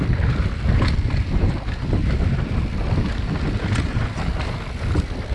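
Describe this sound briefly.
Wind buffeting the microphone, a loud low rumble, with scattered sharp clicks and rattles.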